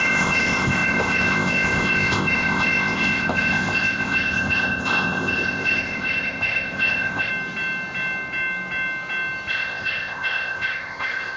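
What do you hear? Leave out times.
A freight train of tank cars rolling past, with wheel rumble and clatter over the rail joints, under the steady ringing of a level-crossing warning bell.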